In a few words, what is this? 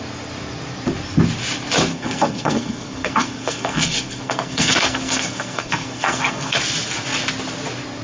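kitten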